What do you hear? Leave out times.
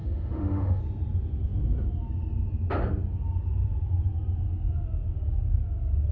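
1982 KONE in-ground hydraulic elevator car descending.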